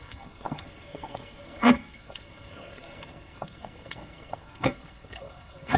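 Insects chirring steadily and high-pitched, with scattered small clicks and a few sharp knocks. The loudest knock comes about one and a half seconds in, with two more near the end.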